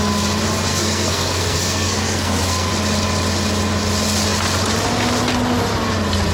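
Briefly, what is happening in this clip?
John Deere 270C LC excavator's diesel engine running steadily under hydraulic load, its pitch dipping and rising as the arm works, while the bucket tears into an old wooden barn.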